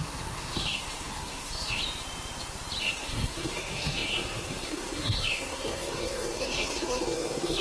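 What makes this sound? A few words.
bird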